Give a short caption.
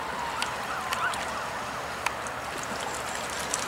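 Steady outdoor background noise of wind and water.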